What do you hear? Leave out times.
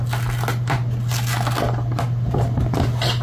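Protective wrap being peeled and slid off a new tablet by hand: irregular soft crinkles and rustles, over a steady low hum.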